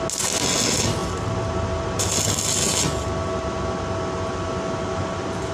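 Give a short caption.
Stick arc welding steel strips of a hexagonal paving-block mould.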